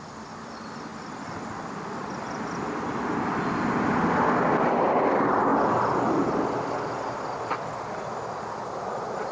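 A vehicle passing by: a rushing noise that swells slowly to a peak about four and a half seconds in, then fades, with faint insect chirps behind it.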